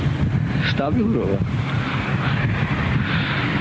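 Heavy wind buffeting an outdoor handheld microphone, a steady rumbling noise, with a voice speaking briefly about a second in.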